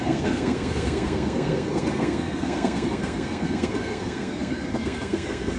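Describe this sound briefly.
Cars of a mixed freight train (boxcars, hoppers and tank cars) rolling past at a crossing: a steady rumble of steel wheels on the rails.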